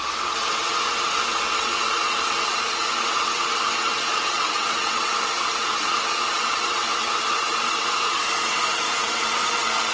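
Hair dryer switched on, its motor quickly rising to speed, then running steadily with a whine over the rush of air, and switched off near the end.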